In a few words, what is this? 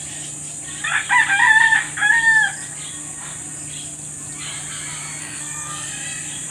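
rooster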